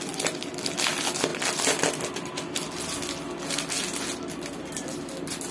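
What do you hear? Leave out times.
Clear plastic cellophane wrapping crinkling and crackling as a boxed paper doll set is handled in its sleeve.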